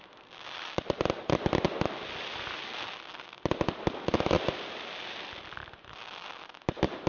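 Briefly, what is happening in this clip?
Fireworks display: clusters of sharp bangs from bursting shells, each trailing off in a hissing crackle.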